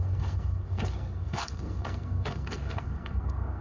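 Footsteps in sneakers on a dirt path strewn with dry leaves, a few separate sharp crunching steps.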